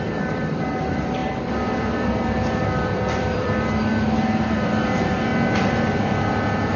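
Airless spray machine's motor running steadily, a hum with several steady whining tones and a few faint clicks.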